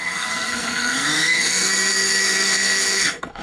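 Mini RC crawler's 51-turn 180 brushed motor and reduction gearbox whining with the wheels spinning free on its low-speed setting. The whine rises in pitch about half a second in, holds steady, then cuts off suddenly near the end, followed by a couple of light knocks.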